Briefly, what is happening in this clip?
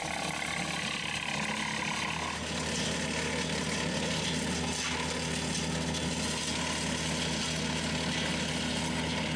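Tractor-driven Woodland Mills TF46 PRO PTO wood chipper running and chipping branches.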